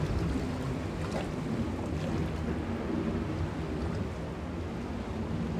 Soundscapes > Nature
Capsule Sonore
2-minutes long sound capsule about Calanques National Park.
nature, park, Sound